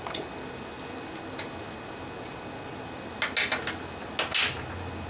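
Small plastic parts of a disassembled refrigerator timer clicking and tapping as they are handled and set down on a wooden tabletop. There are a few faint ticks at first, then sharper clacks about three and a half and four and a half seconds in.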